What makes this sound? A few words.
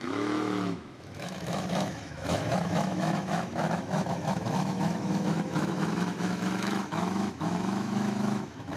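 truck engine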